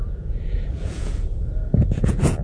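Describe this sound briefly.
Wind rumbling on the microphone outdoors.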